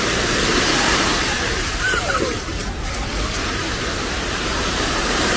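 Small sea waves washing onto a sandy shore in a steady hiss, swelling about half a second in and again near the end, with a low rumble of wind on the microphone.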